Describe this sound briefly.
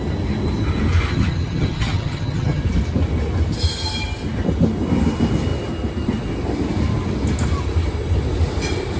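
Intercity passenger coaches rolling past with a steady rumble, their wheels squealing in short high-pitched bursts several times.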